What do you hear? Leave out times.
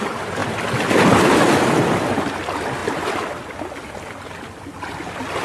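Ocean waves breaking and washing up a sandy beach.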